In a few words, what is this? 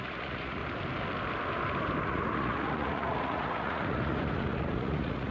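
coach engine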